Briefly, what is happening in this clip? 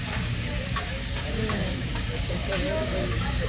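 Food sizzling on a hibachi griddle: a steady hiss with scattered sharp clinks of metal utensils, over a faint murmur of voices.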